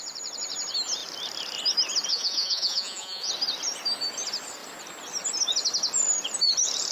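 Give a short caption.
Dawn chorus of several songbirds.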